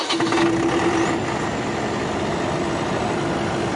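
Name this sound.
generator engine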